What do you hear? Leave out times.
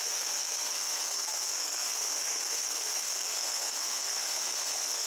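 Cicadas singing in a steady, unbroken high chorus over the soft, even trickle of a small forest stream.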